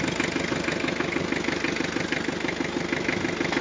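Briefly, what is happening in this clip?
A tractor engine, just jump-started, idling with a steady rapid beat.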